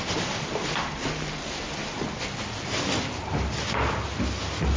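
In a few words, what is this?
footsteps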